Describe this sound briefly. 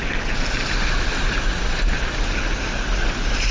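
Spinning reel being wound in against a hooked fish, with water lapping at the rocks and wind rumble on the microphone.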